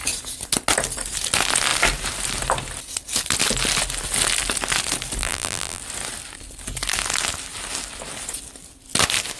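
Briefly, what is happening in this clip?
Blocks of dyed gym chalk being squeezed, crushed and crumbled by hand into powder: a dense crunching and crackling full of sharp snaps, with a few brief pauses.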